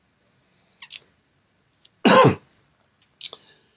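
A man coughing once, briefly, a little after halfway, with a faint breath or sniff before and after in an otherwise quiet room.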